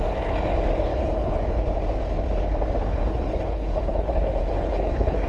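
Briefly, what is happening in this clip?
Steady rumble of a Durango & Silverton narrow-gauge train running along the track, with faint voices in the background.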